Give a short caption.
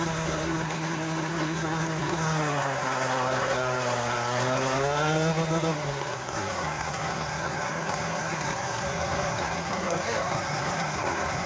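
Blue Ford farm tractor's diesel engine working hard under full load on a hill pull.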